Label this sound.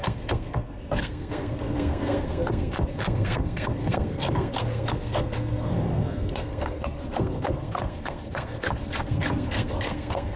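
kitchen utensil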